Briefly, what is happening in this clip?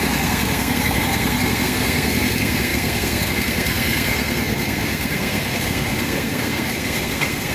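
Homemade engine-driven bandsaw mill running steadily while ripping teak boards, the engine chugging evenly underneath the blade's cutting noise.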